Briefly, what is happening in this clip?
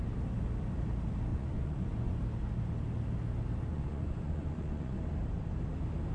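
Steady low drone of a tractor-trailer's diesel engine and road noise, heard inside the cab while cruising on the highway.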